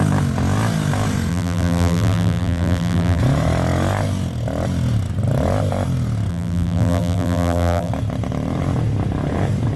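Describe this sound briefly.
Dirt bike engines running and revving up and down as the bikes pass close by, the pitch rising and falling over and over.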